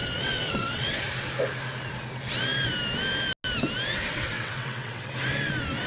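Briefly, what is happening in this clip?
Construction work on wooden floor panels.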